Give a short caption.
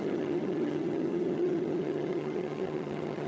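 Cabin noise of a Boeing 747-8i taxiing: the steady rumble of its GEnx engines at taxi power, heard from inside the cabin.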